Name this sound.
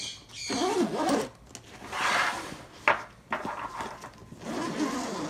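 zipper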